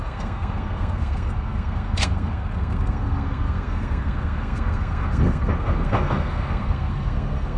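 A steady low rumble, with a few sharp clicks and knocks from parts being handled under a truck's hood; the loudest click comes about two seconds in.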